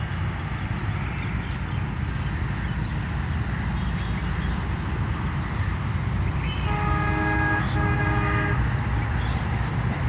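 Train horn sounding twice about six and a half seconds in, two steady blasts of about a second each with a brief break between, over a steady low rumble.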